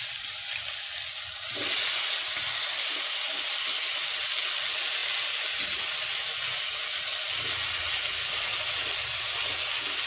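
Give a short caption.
Marinated chicken pieces sizzling in a hinged double-sided grill pan.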